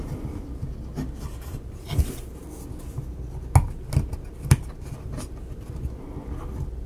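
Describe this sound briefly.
Small wooden model-kit pieces being handled: scattered sharp clicks and short scrapes of plywood parts as a rubber O-ring is worked onto a part and keeps slipping off.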